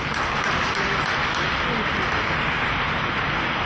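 Audience applause: sharp single claps about three a second at first, then a steady clatter of clapping.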